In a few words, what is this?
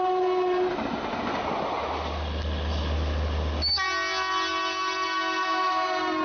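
train horn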